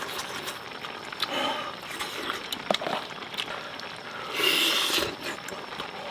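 Close-up eating sounds: a man tearing and chewing a cooked chicken drumstick, with a few sharp clicks and a louder smacking stretch about four and a half seconds in, over a steady background hiss.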